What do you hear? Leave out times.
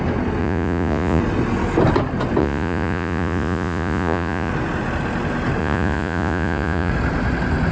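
JCB 214 Series 3 backhoe's diesel engine running steadily.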